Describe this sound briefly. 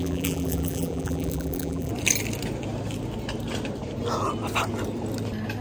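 Supermarket ambience: a steady low hum, a few sharp clicks and knocks from handling and walking, and faint voices in the background.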